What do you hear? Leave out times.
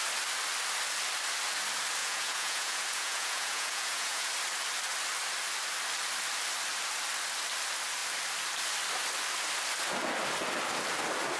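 Heavy rain falling steadily.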